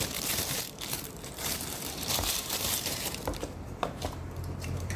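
Crinkly crunching with scattered clicks from a fried chicken meal being eaten and handled close to the microphone, densest in the first few seconds.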